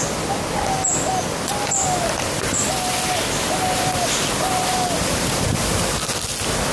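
A bird calling a run of about six short, even hooting notes, roughly one a second, that stop about five seconds in. A few brief high chirps and some light clicks come in among them.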